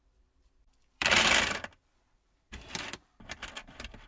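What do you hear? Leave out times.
Small plastic Plus-Plus pieces clattering onto a table in one short, loud spill.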